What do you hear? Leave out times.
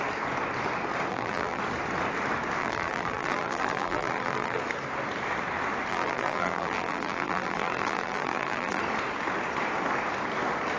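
Audience applauding steadily after a string quartet performance, with dense overlapping clapping at an even level throughout.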